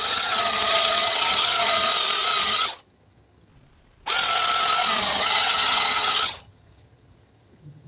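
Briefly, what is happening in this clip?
Electric chainsaw plunge-cutting into an old hazel coppice stump. There are two short blips of the trigger.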